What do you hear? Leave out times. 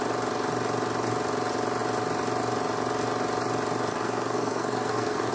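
A 16 mm film projector running: a steady mechanical drone with several fixed tones that does not change.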